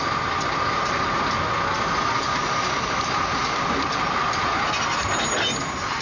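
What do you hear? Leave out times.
General Electric diesel-electric switch engine running as it pulls the train slowly up to a siding switch.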